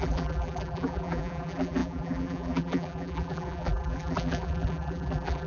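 Miniature railway carriages running along the track: a steady low rumble from the wheels, with frequent irregular clicks and knocks as they pass over the rails.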